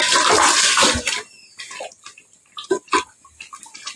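A spatula stirring thick mutton and potato curry as it fries down in an aluminium pot: wet squelching and frying noise for the first second or so, then a few scattered scrapes and clicks of the spatula against the pot.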